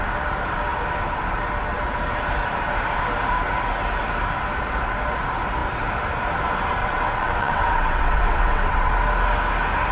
pedestrian bridge over Frankenschnellweg, Nürnberg/Muggenhof
recorded with contact mics during the sound of muggenhof workshop by Cramen Loch and Derek Holzer